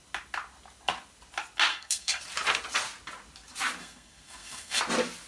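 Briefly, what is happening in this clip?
Handling noise from a paper worksheet being pulled off a whiteboard: magnets clicking and knocking against the board and paper rustling.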